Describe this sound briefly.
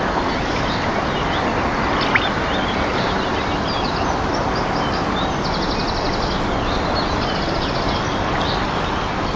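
Outdoor dawn ambience: birds chirping and calling over a steady rush of background noise.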